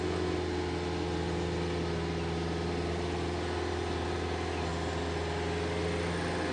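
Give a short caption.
Komatsu PC45MR mini excavator's diesel engine running steadily as it digs and loads.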